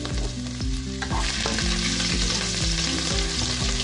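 Minced ginger and garlic sizzling in hot oil in a nonstick frying pan, stirred with a spatula. The sizzle swells about a second in.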